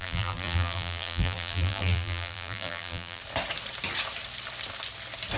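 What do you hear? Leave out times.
Sliced onions sizzling and crackling in hot oil in a nonstick frying pan, with a spoon stirring through them.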